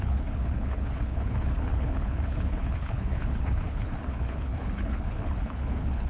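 Steady low rumble of wind on the microphone and tyre noise from a bicycle riding along a snowy road.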